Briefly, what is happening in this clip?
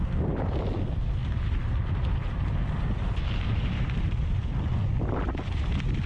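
Wind buffeting the microphone in a heavy, steady rumble as a mountain bike speeds downhill, over a hiss of tyres rolling on a dirt track.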